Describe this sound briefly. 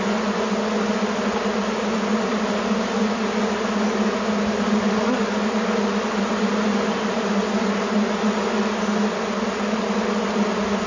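A crowd of honey bees buzzing in flight, a steady, unbroken hum with many overtones.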